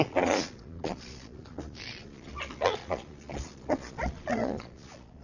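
American Bully puppies play-fighting, giving short growls and yips in a run of brief separate bursts.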